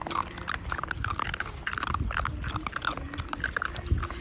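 Puppies crunching and chewing dry biscuits: a quick, irregular run of sharp crunches.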